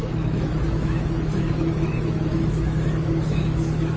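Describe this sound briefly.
Steady low machine hum, even in level throughout, with a faint murmur of voices in the background.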